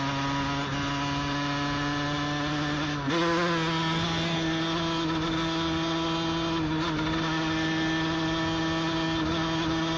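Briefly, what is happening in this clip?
Honda CR125 two-stroke motocross engine under way, heard from the rider's helmet.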